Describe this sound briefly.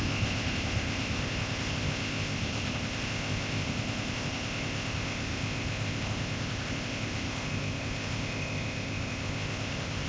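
Hawker Hurricane's Rolls-Royce Merlin V12 engine running steadily in flight, heard from inside the open-framed cockpit as a deep drone under a loud rush of air over the canopy, with a thin steady high whine.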